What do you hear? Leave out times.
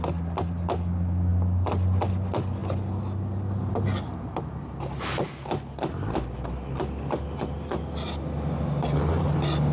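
Knife chopping vegetables on a cutting board in runs of quick strokes.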